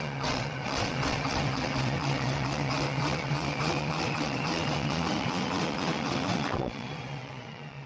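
Large diesel engine on a stand running, a steady low drone with a regular knock about twice a second. About six and a half seconds in, the knocking stops and the sound drops to a quieter drone.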